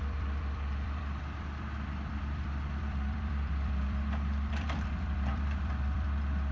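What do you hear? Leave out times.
Farm tractor's diesel engine running steadily with a deep drone as it pulls a soil-laden trolley.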